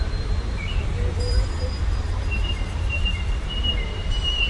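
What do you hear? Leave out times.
Outdoor street ambience: a steady low rumble with faint, high bird chirps and thin whistles over it.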